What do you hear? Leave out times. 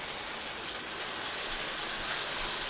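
Sausages frying in oil in a cast-iron skillet: a steady sizzling hiss.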